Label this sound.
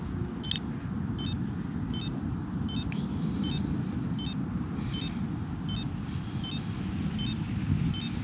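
remote beeper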